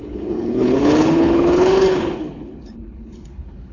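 A supercar's engine accelerating hard, its pitch rising for about two seconds before it fades away, heard from inside a parked car.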